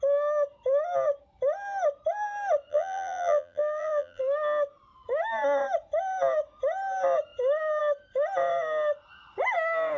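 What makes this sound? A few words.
dog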